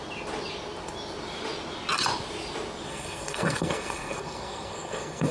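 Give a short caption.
Hands handling soldering gear on a wooden desk.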